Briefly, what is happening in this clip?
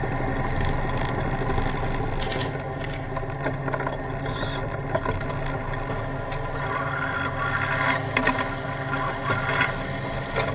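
Tank engine running steadily, heard up close from the vehicle's own turret, with a few short sharp cracks scattered through it.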